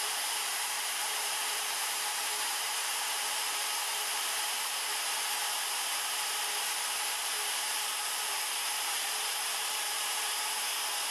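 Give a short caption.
Compact trim router running at full speed.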